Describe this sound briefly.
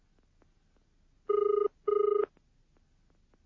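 A telephone ringing with a double ring, the British ring pattern.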